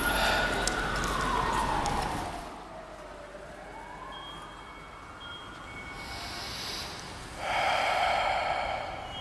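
Emergency siren wailing in a slow rise and fall of pitch over street noise; the street noise drops away about two seconds in and the siren goes on more faintly. Near the end a louder, noisy sound lasts about a second and a half.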